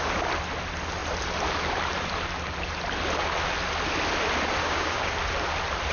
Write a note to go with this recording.
Wave and tidal, At the beach, Zoom H6 + Rode NT4